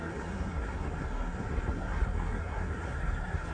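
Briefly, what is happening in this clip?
Steady low rumble of a double-decker bus's engine and running gear heard from inside the upper deck as the bus moves slowly forward, with a faint steady whine above it.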